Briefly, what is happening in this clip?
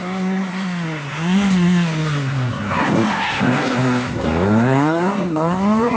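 Rally car engines revving hard, the pitch climbing and dropping repeatedly through the gears and on and off the throttle.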